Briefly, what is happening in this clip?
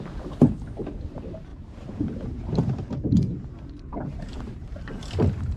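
Choppy water lapping and slapping against the hull of a drifting metal fishing boat, with irregular low thumps and knocks.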